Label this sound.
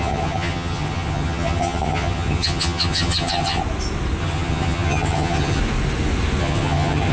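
bird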